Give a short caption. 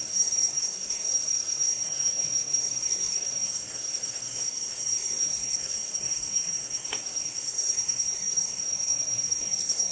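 Loud, steady, high-pitched drone of tropical rainforest insects.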